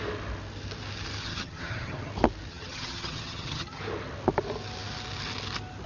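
Gritty sand-and-cement mix pouring from cupped hands onto a pile: a hiss of falling grains in three pours of about two seconds each. Two sharp clicks stand out, one a little before the middle and one about two-thirds through, over a steady low hum.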